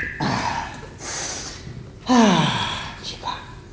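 A man's wordless vocal and breath sounds: a gasp, a breathy hiss, then about two seconds in a falling vocal glide that slides down in pitch.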